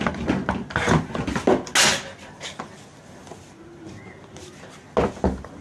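Plastic casing of a fan heater knocking and clicking as it is handled and pressed together: a quick run of knocks in the first two seconds, the loudest near the end of it, then two more knocks a little after five seconds.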